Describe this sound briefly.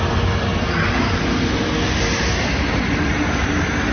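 Steady outdoor urban background noise, a continuous hum like distant traffic.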